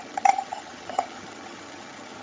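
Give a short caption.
Sharp knocks and light clinks on a stainless steel mixing bowl as risen yeast mixture is added to flour and worked in by hand.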